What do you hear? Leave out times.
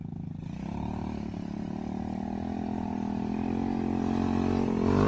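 Quad ATV engine running at a steady pitch and growing louder as it comes closer.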